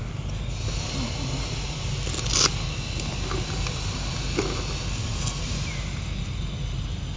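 Outdoor ambience: a steady low rumble under a faint high hiss, with a sharp click about two and a half seconds in and a softer one a couple of seconds later.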